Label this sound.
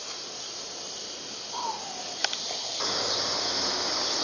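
insects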